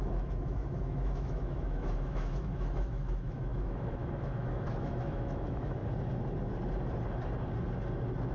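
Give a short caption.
Kurobe Gorge Railway trolley train's electric locomotive running along narrow-gauge track, heard from the driver's cab: a steady low rumble of motors and wheels, with scattered light clicks from the wheels on the rails.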